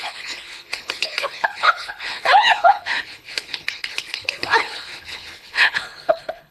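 Kitten's claws ticking on a wooden floor as it walks, in quick irregular clicks, with a couple of short high rising-and-falling cries about two and a half seconds in.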